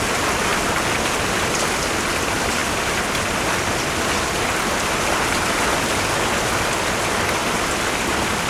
Rainstorm, Armstrong Ave
Rainstorm heard through the window - Armstrong Ave, Heaton, Newcastle-Upon-Tyne, UK